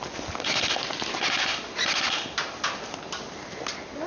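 Airsoft guns firing: three short full-auto bursts of rapid clicking shots, the first under a second in and the others at about one and a half and two seconds, with scattered single shots around them.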